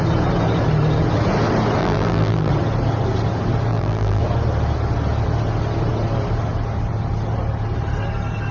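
Steady low mechanical hum with an even background rush, unchanging throughout.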